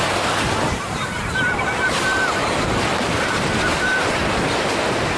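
Ocean surf washing onto a beach, with wind on the microphone. Faint short high-pitched tones come through about one and a half seconds in and again around three seconds.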